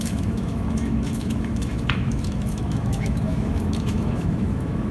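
Scattered light clicks and rustling from a phone being moved around a boom lift's steel arm, over a steady low rumble.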